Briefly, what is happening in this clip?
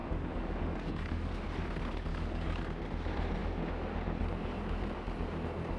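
Navy Seahawk helicopter hovering with a slung load: a steady low rumble of rotor and turbine engines, with wind noise.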